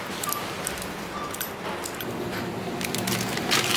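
Shop-floor background noise with plastic handling: a blue plastic shopping basket lifted off a stack, then scattered clicks and rustles, busiest near the end, as groceries in packaging are handled in the basket.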